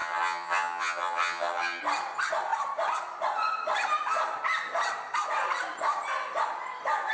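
Mixed-breed dog barking over and over, about two to three short barks a second without a break.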